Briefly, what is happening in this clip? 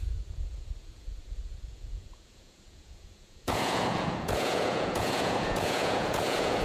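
Desert Eagle .50 AE semi-automatic pistol fired in quick succession, a full magazine dump.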